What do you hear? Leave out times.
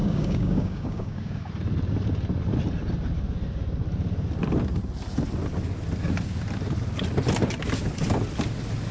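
Golf cart's small engine running under load, its pitch rising and falling with the throttle as the cart drives over rough leaf-covered ground, with frequent knocks and rattles from the bumps.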